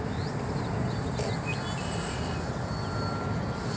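Steady outdoor noise, most likely wind on the microphone, with a faint thin high whine and a few faint short high tones.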